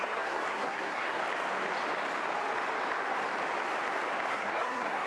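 Crowd applauding, a steady, unbroken clatter of many hands clapping.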